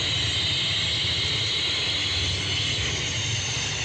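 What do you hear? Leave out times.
DJ speaker tower on a truck playing loud during a sound check: a steady deep bass rumble under a loud hissing wash, with no clear beat or tune.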